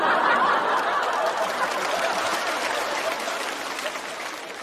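Studio audience laughing and clapping in response to a joke, loudest at once and slowly dying away over a few seconds.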